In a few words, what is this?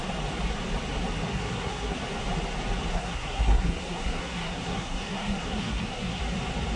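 car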